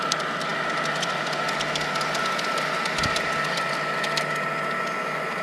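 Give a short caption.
Large-scale garden model freight train rolling past close by: a steady rumble of wagon wheels on the track with a steady high whine and a low hum, broken by scattered sharp clicks.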